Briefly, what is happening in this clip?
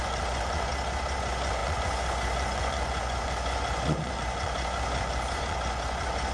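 Caterpillar 3406 14.6-litre inline-six turbo diesel of a Ford LT9000 dump truck idling steadily.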